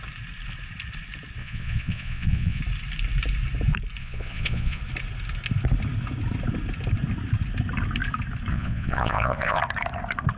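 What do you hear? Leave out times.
Underwater water noise picked up by a submerged camera: low rushing of water with scattered clicks.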